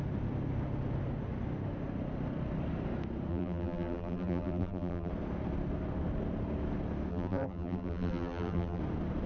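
Motorcycle engine running at road speed, heard from the rider's seat with wind rushing over the microphone. The engine note rises gently through the middle, with a brief dip in loudness about seven and a half seconds in.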